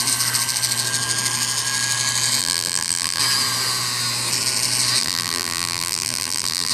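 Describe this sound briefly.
Rotary tool running with a steady high whine, its sanding disc grinding a cloisonné enamel earring.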